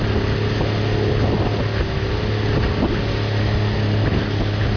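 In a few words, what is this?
speedboat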